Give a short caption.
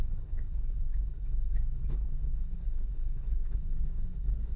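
Steady low rumble of a car driving, heard from inside the cabin.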